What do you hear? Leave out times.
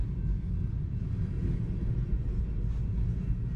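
Empty covered hopper cars of a freight train rolling past at a grade crossing: a steady, unbroken sound of wheels on rail, with most of its weight low down.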